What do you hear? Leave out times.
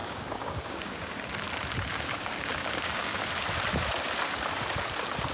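Ocean surf washing and breaking on a rocky lava shoreline, a steady rush, with wind buffeting the microphone in several brief gusts.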